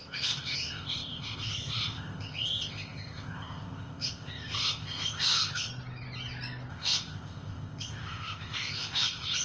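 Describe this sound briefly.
A flock of lorikeets chattering and calling in a dense, continuous stream of high calls.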